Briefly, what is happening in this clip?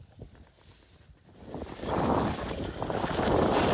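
Wind rushing over the microphone with skis scraping and hissing over packed snow during a ski run.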